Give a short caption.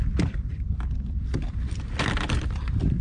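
Scattered knocks and rattles as a grouper is handled in a landing net on an inflatable boat.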